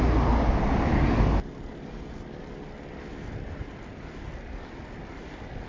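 Traffic and wind noise while riding a bicycle along a busy road: a loud, low rumbling rush that cuts off suddenly about one and a half seconds in, leaving quieter road noise with a faint steady engine hum.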